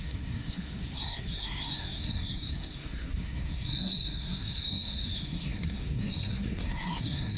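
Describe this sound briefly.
Open-country ambience with a steady low wind rumble and many small birds calling.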